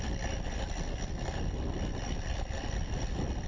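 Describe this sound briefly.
Downhill mountain bike ridden fast over a dirt trail: a steady, loud rumble of wind on the camera microphone and tyres rolling on dirt. Frequent small knocks and rattles come from the bike over bumps.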